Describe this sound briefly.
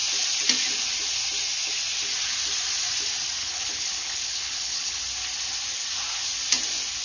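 Pork liver, heart and meat sizzling as they are sautéed in a hot wok.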